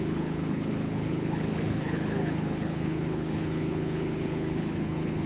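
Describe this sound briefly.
A steady mechanical hum from a running motor or engine, holding one even pitch with no rise or fall.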